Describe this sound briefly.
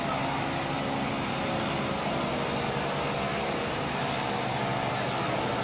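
Small engine of a walk-behind laser screed running steadily under load as the machine screeds wet concrete.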